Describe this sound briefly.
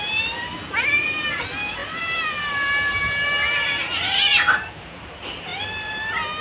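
Domestic cats meowing over and over, long drawn-out calls one after another, sometimes two at once.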